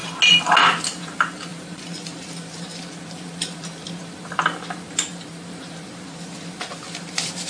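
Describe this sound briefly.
Kitchen dishes clinking as a glass baking dish is handled on the counter.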